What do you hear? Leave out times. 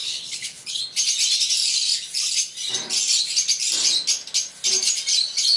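A flock of caged lovebirds, mostly peach-faced, chattering nonstop in shrill, overlapping chirps, with some wing flaps as birds move between perches.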